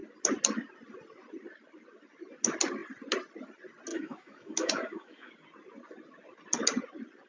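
Computer mouse button clicking, mostly in quick pairs: about four double-clicks, with a couple of single clicks between them.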